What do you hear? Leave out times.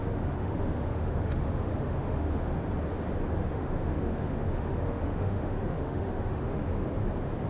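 Water rushing over a low weir into a shallow rapid: a steady, even roar of white water.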